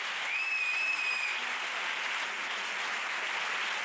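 Audience applauding steadily after an introduction, with one high whistle that rises and then holds for about a second, starting about half a second in.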